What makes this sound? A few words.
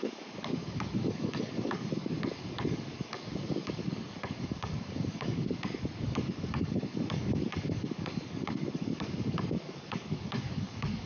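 basketball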